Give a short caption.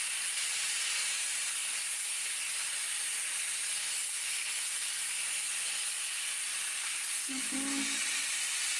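Norfolk and Western Class J 611 steam locomotive venting steam from its cylinder cocks, a steady loud hiss.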